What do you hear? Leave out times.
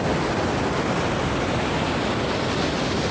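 Ocean surf breaking and washing up the beach.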